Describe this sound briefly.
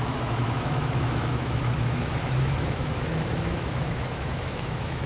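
Rain falling steadily on a wet street and puddle, with a school bus's engine running low as it pulls away.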